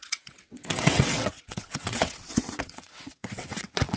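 Utility box cutter slitting the packing tape on a cardboard box, one long noisy cut about a second in, followed by the cardboard flaps scraping and rustling as they are pulled open.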